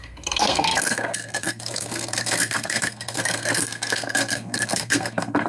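Plastic lipstick tubes clicking and clattering against one another and against a clear acrylic organizer as they are packed tightly into its compartments, a rapid, irregular run of small clicks.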